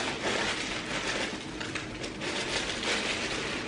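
Rustling and scratching of hands working at a cardboard gift box and its paper seal, trying to open it without tearing the seal.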